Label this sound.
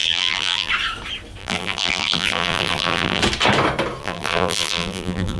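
water tap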